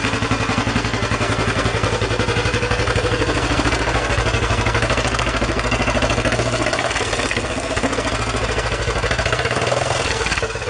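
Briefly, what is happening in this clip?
Royal Enfield Bullet 350's single-cylinder four-stroke engine idling with its steady thump through the exhaust.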